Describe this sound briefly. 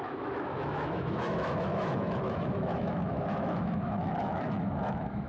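F-15 Eagle's twin jet engines running loud in a demonstration pass.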